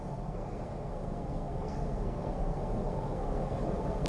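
A low, steady rumble that grows slightly louder over the few seconds.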